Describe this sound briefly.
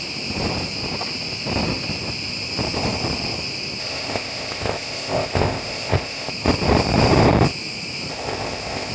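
Steady chorus of singing insects: a continuous high shrill hum.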